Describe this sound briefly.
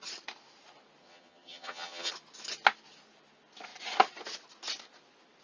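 Pages of a softcover coloring book being turned one after another by hand: paper sliding and rustling.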